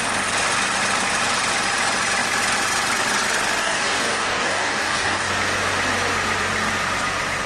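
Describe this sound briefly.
Vehicle engine idling steadily at about 1,000 rpm.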